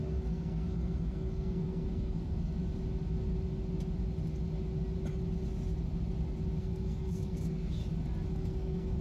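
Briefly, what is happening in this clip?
Steady cabin rumble of an Airbus A320 taxiing with its engines at idle, with a constant low hum under it and no change in pitch.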